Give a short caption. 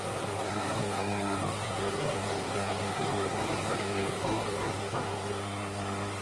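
AEG Lavamat Protex L72475FL front-loading washing machine tumbling a wet load. The drum motor hums steadily under the sloshing and soft thudding of laundry and water in the turning drum. The sound grows louder and quieter in turns as the drum slows and turns again.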